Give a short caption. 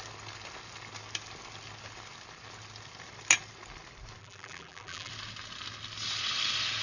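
Food sizzling as it fries in hot oil in a pan.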